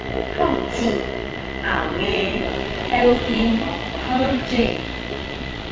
from Houjing Station to Zuoying Station, Sony ECM-MS907, Sony Hi-MD MZ-RH1